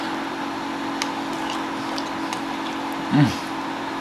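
Steady low hum of room background with a few faint clicks, and a brief closed-mouth 'mm' of appreciation near the end.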